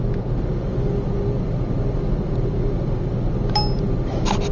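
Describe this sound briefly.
Steel surgical instruments, a needle holder and forceps, clicking and clinking lightly a few times during suturing, some clicks with a brief metallic ring, over a steady low hum.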